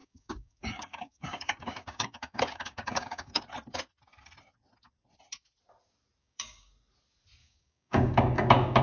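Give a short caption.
Metal wrench work on the jointer's cutterhead hold-down nuts: scattered clicks, clinks and knocks as the wrench is fitted and turned.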